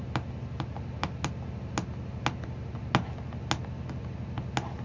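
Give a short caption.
Paper piercer punching holes one after another through cardstock under a plastic piercing guide into a piercing mat.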